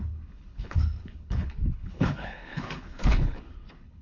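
A door being opened and shut, with a run of knocks and bumps, the loudest about three and a quarter seconds in, as someone passes through the doorway.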